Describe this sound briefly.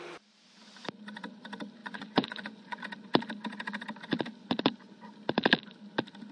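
A chef's knife chopping fresh coriander leaves on a white plastic cutting board.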